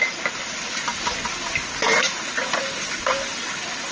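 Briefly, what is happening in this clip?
Dishes and utensils being handled, clinking and knocking irregularly, with a few strikes ringing briefly.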